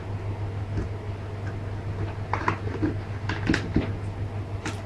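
The plastic back cover of a Lenovo A7000 phone being prised off by hand: a scattering of small clicks and snaps as its clips let go, the sharpest a little after halfway.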